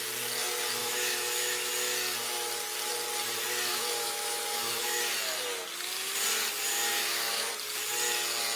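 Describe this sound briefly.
Handheld angle grinder running with an abrasive disc, grinding the steel blade of a cleaver.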